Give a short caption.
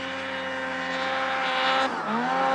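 Snowmobile engine revving hard while carving through deep powder, its pitch climbing and falling with the throttle.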